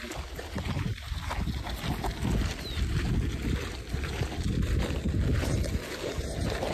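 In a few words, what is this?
footsteps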